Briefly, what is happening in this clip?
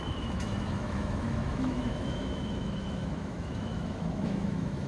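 Steady traffic rumble of engines on a busy street, with a thin high tone that comes and goes a few times.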